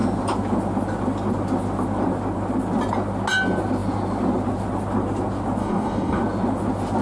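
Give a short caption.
Samsung WW90K5410UW front-loading washing machine in its wash stage: the drum tumbles a wet load with a steady hum and churning water, and scattered clicks and clinks sound against the drum.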